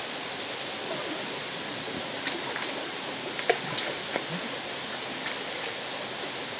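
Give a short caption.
River water flowing steadily, a continuous rushing noise, with a few brief sharp sounds scattered over it.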